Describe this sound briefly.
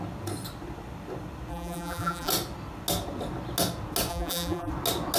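Sharp plastic clicks as a screwdriver turns the cross-head adjusting screw on a toilet cistern's fill valve to set the water level. The clicks come irregularly in two runs.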